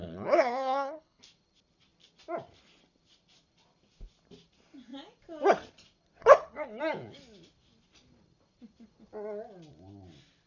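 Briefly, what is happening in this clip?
A talkative dog vocalising in bursts: growly, wavering 'talking' sounds that rise and fall in pitch.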